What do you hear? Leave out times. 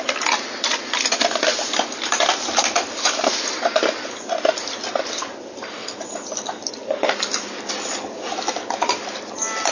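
A dog chewing and licking at a large red rubber Kong toy stuffed with a Kong treat.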